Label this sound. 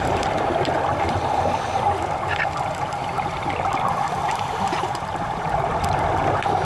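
underwater noise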